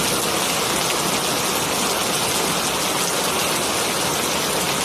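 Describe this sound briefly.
Steady rain falling on tree leaves: an even hiss of many drops that neither builds nor eases.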